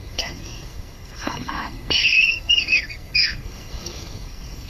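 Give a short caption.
Close-up whispering in unintelligible gibberish, a series of short breathy hisses and mouth sounds.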